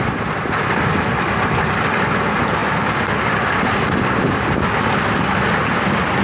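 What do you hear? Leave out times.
Tractor engine running steadily under load while its rear-mounted straw-chopping implement cuts through dry standing straw, a loud continuous rushing noise over the engine's low hum.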